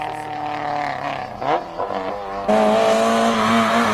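Rally car engines running hard: a car's engine note climbs and dips as it revs through a gear change about one and a half seconds in. Then a much louder car comes close at full throttle, its engine steady and high with a hiss of tyres and wind, and its pitch falls as it lifts off near the end.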